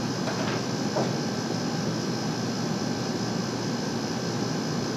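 Steady background hiss of a small room, with a couple of faint soft clicks about half a second in.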